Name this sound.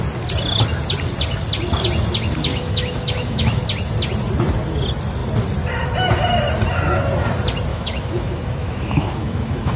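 rooster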